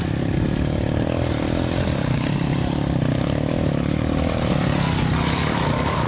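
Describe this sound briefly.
Off-road motorcycle engine running and revving as the bike climbs over rough dirt.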